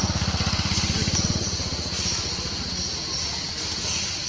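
A small engine passing by, running with a fast even beat, loudest at first and fading away over the next few seconds. A steady high whine carries on underneath.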